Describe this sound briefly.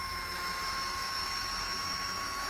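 Copter X 250 electric RC helicopter hovering low: a steady high whine from its electric motor and drive gears over the whir of the spinning rotor blades, the pitch shifting slightly as it manoeuvres.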